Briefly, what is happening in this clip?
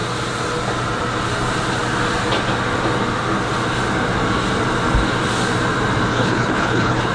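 Steady kitchen-machinery drone with a low hum, slowly growing a little louder.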